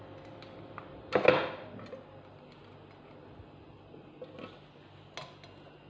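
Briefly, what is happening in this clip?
Sliced onion, tomato and chilli tipped off a plate into a clear plastic jar: a couple of light knocks.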